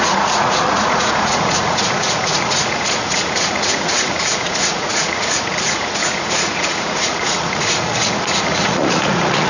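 Varnish being worked over a painted wooden carving in quick, even strokes, about four a second, that stop near the end. A soft bump comes just before the end.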